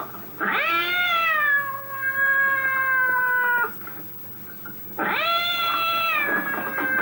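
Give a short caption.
A cat giving two long, drawn-out meows.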